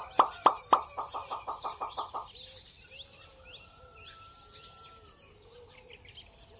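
A quick run of about a dozen short pops in the first two and a half seconds, the later ones coming faster. Small birds chirp in the background throughout.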